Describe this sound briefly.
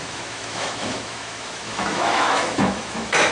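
Wooden drawer boxes being handled and stood on end on a workbench.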